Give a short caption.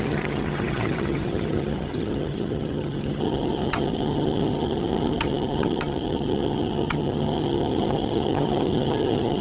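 Gas camp stove burner running steadily with a pot on the boil, and a few light clicks now and then.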